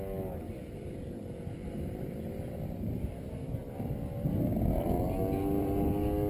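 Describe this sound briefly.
RC model airplane's engine heard up close from an onboard camera.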